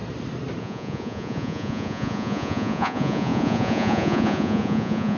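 Honda Vario scooter engine idling steadily through its original muffler; the idle settles a little higher about three seconds in. A single sharp metal tap on the muffler comes just before that.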